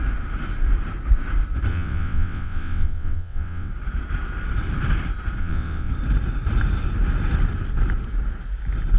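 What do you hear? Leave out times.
Heavy wind buffeting on the microphone, with a steady high-pitched whine from a radio-controlled model aircraft's motor running underneath it.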